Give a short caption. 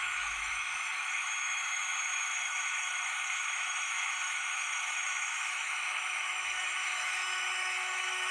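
Dremel rotary tool with a 1-inch cutoff wheel cutting 1/8-inch smoked plexiglass, a steady high-pitched whine.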